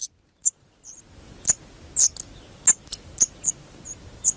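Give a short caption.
Black redstarts at the nest: many short, sharp, high chirps repeated irregularly.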